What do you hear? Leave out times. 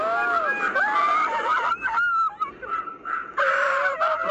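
People shouting and screaming in alarm, high excited voices without clear words, rising and falling over a steady background noise.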